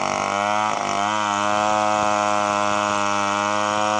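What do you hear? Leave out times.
Two-stroke chainsaw running at full throttle, ripping lengthwise through a coconut palm log in freehand milling.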